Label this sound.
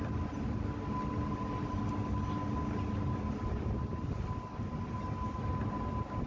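ship engine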